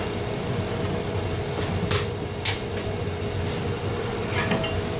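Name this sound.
cutlery on stove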